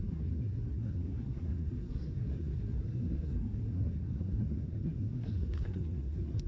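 Steady low rumble of wind buffeting a chest- or head-mounted camera's microphone, with a few faint high chirps about two seconds in and a sharp click near the end.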